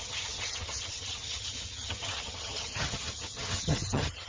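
Compressed-air blow gun hissing steadily as it blows dust off work clothes, with two low thumps about four seconds in.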